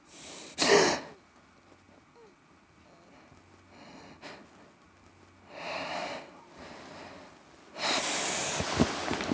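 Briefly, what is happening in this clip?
A sleeping person's close breathing, in slow, irregular breaths.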